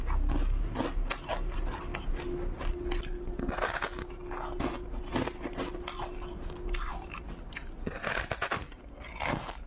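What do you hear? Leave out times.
Biting and chewing a yellow disc of frozen foam ice: a run of crisp, crackling crunches close to the mouth, one after another with short gaps.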